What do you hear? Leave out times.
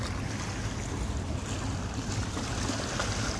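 Wind buffeting the microphone over small waves lapping at the shoreline, with a steady low rumble underneath.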